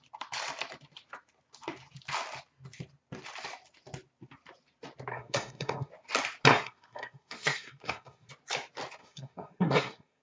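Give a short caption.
Cardboard box of 2016-17 O-Pee-Chee Platinum hockey cards being opened and its foil packs taken out and handled, rustling and crinkling in irregular bursts.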